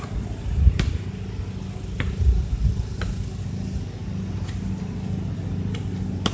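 Distant basketball bouncing on an outdoor court: several sharp knocks at uneven intervals. Underneath is a steady low hum, with two loud low rumbles about half a second in and near two and a half seconds in.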